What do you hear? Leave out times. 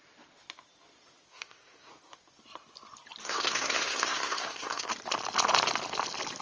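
A few faint plastic clicks.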